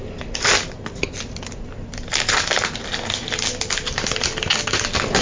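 Foil trading card pack wrapper crinkling and tearing in the hands as the pack is opened, in a run of irregular sharp rustles, the loudest about half a second in.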